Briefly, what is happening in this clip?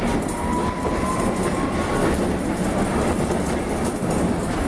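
London Underground S Stock train heard from inside the carriage while running: a steady, loud rumble of wheels on rail.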